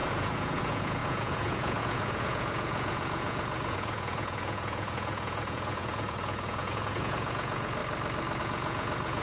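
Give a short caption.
Tractor diesel engine idling steadily.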